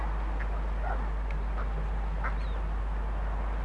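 Ducks quacking: a handful of short, separate calls scattered through, over a steady low hum.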